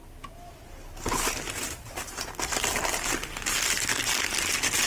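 Plastic packaging crinkling as it is handled and unwrapped, starting about a second in with a dense, irregular crackle.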